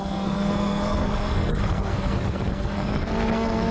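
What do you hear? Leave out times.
Quadcopter's electric motors and propellers whirring steadily in flight, heard close up from the camera on its frame.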